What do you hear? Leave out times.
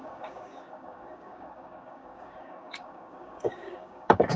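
Instant Pot's plastic lid being twisted to unlock and lifted off the pot.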